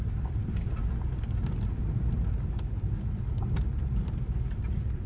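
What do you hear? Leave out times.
Inside an Audi sedan driving slowly over a rough gravel road: a steady low rumble of tyres and suspension, with frequent small clicks and knocks from stones under the wheels.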